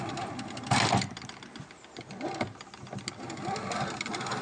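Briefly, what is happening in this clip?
Bench pillar drill's head being moved on its toothed column with the height lock loosened: irregular metal rattling and clicking.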